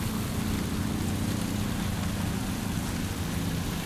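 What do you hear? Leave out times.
Traffic on a wet city street: a steady hiss of tyres on the rain-soaked road over a low engine rumble.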